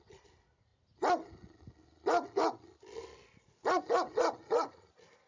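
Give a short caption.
Dog barking loudly in short runs.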